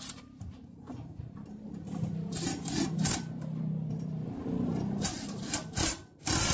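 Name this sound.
power drill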